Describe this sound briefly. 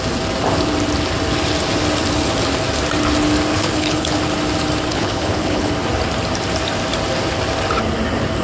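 Batter-coated pakoras deep-frying in hot oil in an aluminium karahi, a steady sizzle.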